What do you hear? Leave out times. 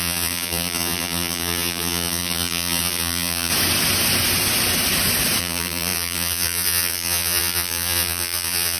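Batter squeezed in thin streams into hot oil on a large griddle, sizzling and frothing in a steady dense hiss, with a low hum underneath.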